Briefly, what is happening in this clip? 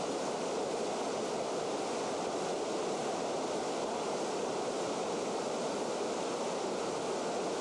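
Fast whitewater river rushing steadily around rocks.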